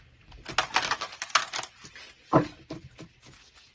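Deck of oracle cards being shuffled by hand: a quick run of papery card snaps and flutters about a second in, then a few more near the middle.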